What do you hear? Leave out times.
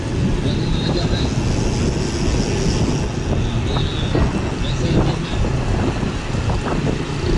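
Wind and road noise on a handlebar-mounted action camera's microphone while cycling at about 20–25 km/h.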